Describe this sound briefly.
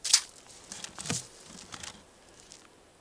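Scattered rustles and scrapes of a person handling gear at an ice-fishing box in the snow.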